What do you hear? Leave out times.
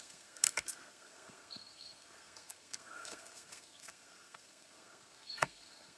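Leatherman multi-tool blade whittling a wooden branch.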